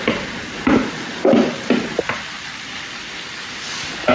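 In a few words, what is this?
frying pan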